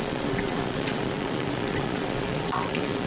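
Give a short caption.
Beaten eggs dripping and streaming from a mesh sieve into a large aluminium pot, over a steady background hum.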